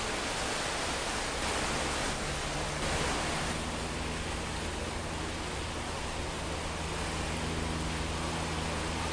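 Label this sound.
ship ambience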